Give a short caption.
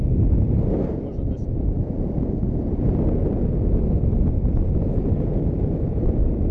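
Wind buffeting an action camera's microphone.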